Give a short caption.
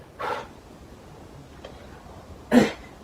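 A man's short, forceful breaths while doing push-ups.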